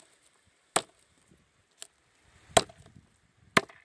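Chef's knife chopping through a fried chicken leg onto a wooden cutting board: five sharp knocks about a second apart, the third lighter than the rest.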